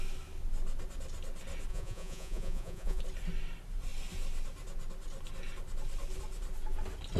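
Very fine 0000 steel wool scrubbing back and forth on the oiled steel of a Carcano rifle, a continuous scratchy rasp as it rubs spattered paint off the metal. A brief low thump comes near the end.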